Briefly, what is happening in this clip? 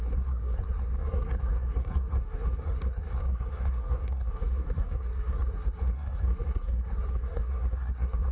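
Steady wind rumble on the camera microphone with tyre noise from a bicycle rolling on wet pavement in the rain.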